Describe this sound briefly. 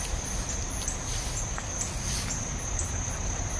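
A steady, high-pitched insect trill, faint.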